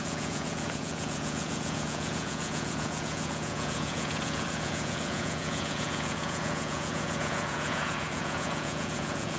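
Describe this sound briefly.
Robinson R44 helicopter hovering low: its six-cylinder Lycoming piston engine and rotor blades running steadily, with a fast, even beat.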